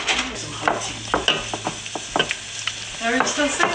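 Serving spoon scraping and clacking against a steel pot and a ceramic baking dish as hot potatoes are spooned out, with several sharp clicks over a faint hiss.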